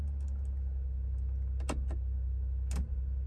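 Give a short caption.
1993 Suzuki Carry mini truck's small three-cylinder engine idling steadily, heard from inside the cab.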